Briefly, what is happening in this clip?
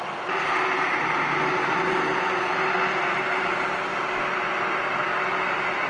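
Immersion (stick) blender running steadily in a glass mug, emulsifying oil and egg into mayonnaise as it thickens.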